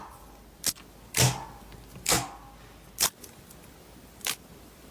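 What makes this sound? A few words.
slime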